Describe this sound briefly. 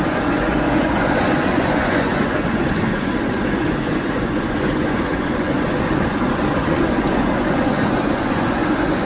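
Car driving at a steady pace: continuous road and engine noise with no sudden events.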